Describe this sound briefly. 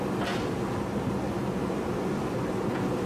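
JCB backhoe loader's diesel engine running steadily under load.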